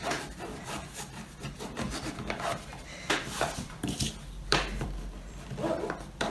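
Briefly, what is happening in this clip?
Hands handling a cardboard box and rubbing strips of adhesive tape down onto its corners: quiet, irregular rustling, scraping and light taps.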